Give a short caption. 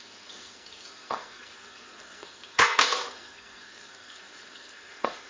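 Aquarium water trickling steadily, with a few separate drips or small splashes.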